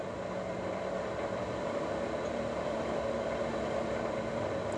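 Engine lathe running steadily, its spindle turning the three-jaw chuck slowly at 65 rpm with the gearbox set for coarse thread cutting.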